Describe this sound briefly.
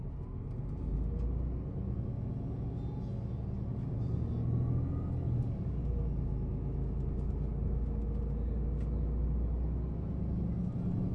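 Solaris Urbino 12 III city bus's diesel engine running steadily at one pitch.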